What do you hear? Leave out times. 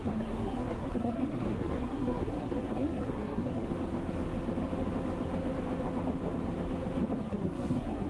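Running noise inside a motor car of a Tokyu 8500 series electric train at speed: a steady traction motor and gear hum over the rumble of the wheels, with scattered clacks as the wheels cross rail joints.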